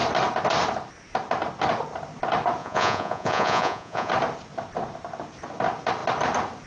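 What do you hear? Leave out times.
Felt-tip marker scribbling on paper: rapid short scratching strokes in runs.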